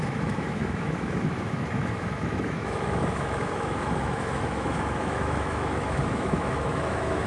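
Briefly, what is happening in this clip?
Motorcycle engine running while riding, with steady wind rush.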